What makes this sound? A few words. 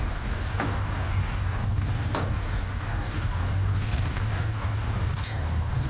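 background rumble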